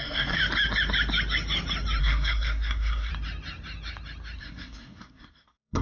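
A cat's rapid chattering call, an even train of about eight quick pulses a second that fades away and stops about five seconds in.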